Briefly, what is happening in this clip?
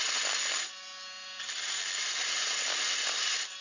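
Milwaukee M12 cordless oscillating multi-tool with a Bosch carbide plunge blade, cutting into a rusted-in exhaust pipe remnant in a Honda ATC70 cylinder head's exhaust port.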